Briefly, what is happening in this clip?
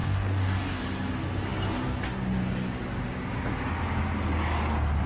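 Low rumble of a motor vehicle engine running, its pitch shifting now and then, with a few faint clicks over it.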